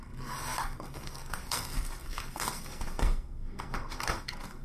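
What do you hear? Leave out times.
A sealed box of trading cards being opened.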